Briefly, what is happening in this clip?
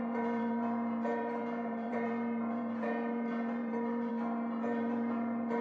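Six church bells ringing a festive peal that closes the feast. Strokes come in quick, continuous succession, and their tones ring on and overlap.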